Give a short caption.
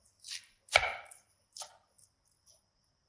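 Small knife slicing green onions (scallions) into rings on a bamboo cutting board: crisp cuts, each ending in a knock on the wood, coming in uneven groups with short pauses between.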